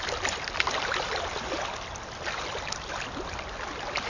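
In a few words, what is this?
water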